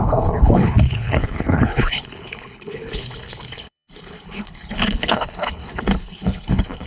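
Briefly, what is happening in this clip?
Muffled underwater rumble with a wavering mid-pitched hum, heard through a waterproof camera housing.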